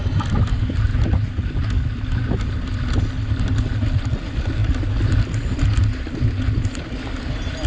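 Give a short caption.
Riding noise from a cyclocross bike racing over dry, rough ground: wind buffeting the microphone, with tyre rumble and scattered rattling knocks as the bike jolts over bumps.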